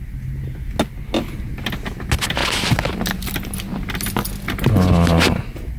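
Car keys jangling and clicking as they are handled. Near the end comes a louder, short mechanical buzz of about half a second, opening and closing with a click.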